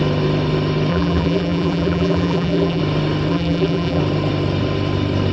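BMW motorcycle engine running at a steady cruising speed, a constant low drone heard muffled together with road and wind noise.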